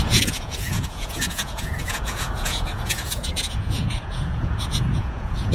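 Walking sounds on a handheld camera: frequent, irregular scuffs and rubbing close to the microphone, from shoes on paving slabs and the hand or clothing against the camera, over a low wind rumble.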